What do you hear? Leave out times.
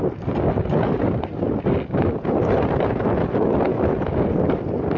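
Wind buffeting the microphone, with many small, sharp crackles and pops from fireworks scattered through it.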